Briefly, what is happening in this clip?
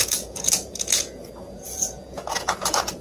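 Pepper grinder twisted over the food.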